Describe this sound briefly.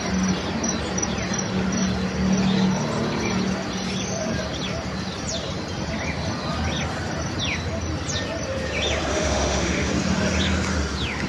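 Outdoor street ambience: scattered short bird chirps over a steady low hum.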